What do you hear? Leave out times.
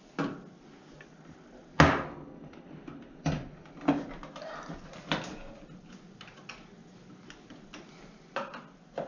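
Screwdriver prying and tapping at a new GE dryer's control panel, working it loose: irregular clicks and knocks.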